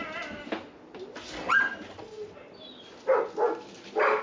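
A dog barking in short barks: one about one and a half seconds in, then three close together near the end.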